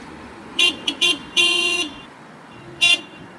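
A car horn honking: a few short beeps about half a second in, then a longer blast, then one more short beep near the end.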